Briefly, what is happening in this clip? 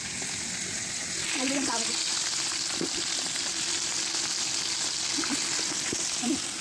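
Fish steaks shallow-frying in oil in an aluminium kadai: a steady sizzle with scattered sharp pops and ticks.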